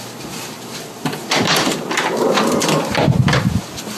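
A handful of sharp clicks and knocks over about two and a half seconds, with a short low rumble near the end.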